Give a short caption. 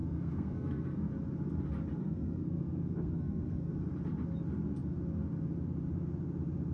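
Log truck's diesel engine running steadily at low revs while the truck moves and manoeuvres its log trailer.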